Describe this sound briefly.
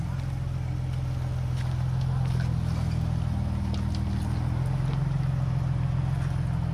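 Jeep Wrangler engine running at low revs while crawling over rocks, the revs rising and falling in steps.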